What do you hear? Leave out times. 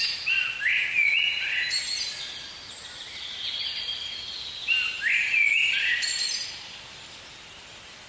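Songbirds singing.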